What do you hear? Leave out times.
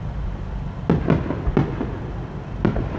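12-inch aerial fireworks shell: one heavy boom shortly in with a rumbling tail.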